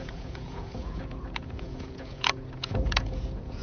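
Handling noises: a few sharp clicks and rustles as a scoped hunting rifle is handled and someone moves in dry grass, the loudest click about two and a half seconds in and a low thump just after.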